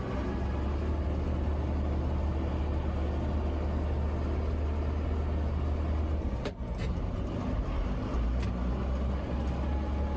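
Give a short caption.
JCB Fastrac 3185 tractor's diesel engine running steadily under way, heard from inside the cab. Its low drone steps to a new pitch a few times.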